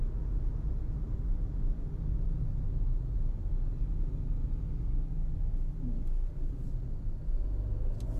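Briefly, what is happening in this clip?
Steady low rumble of a car driving: road and engine noise, with no change in pace.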